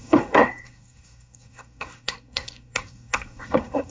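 Two sharp knocks against a pressure cooker's inner pot, the second ringing briefly, then a run of lighter clicks and taps as lumps of homemade doenjang are put in among the pork belly.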